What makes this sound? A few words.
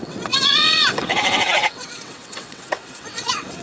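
goat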